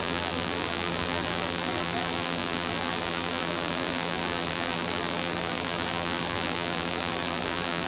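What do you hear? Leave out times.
A steady, even hiss that does not change in level.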